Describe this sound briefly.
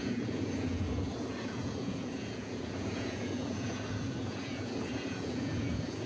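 Union Pacific freight train of double-stack container cars passing at speed over a grade crossing: a loud, steady rush and rumble of wheels on rail.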